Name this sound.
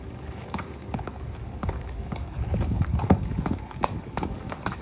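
horse hooves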